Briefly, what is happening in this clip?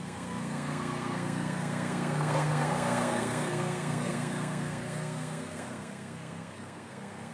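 A motor vehicle passing by.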